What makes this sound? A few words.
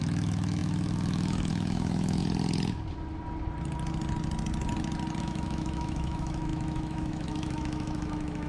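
motorcycle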